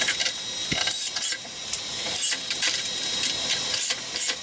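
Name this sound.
cordless drill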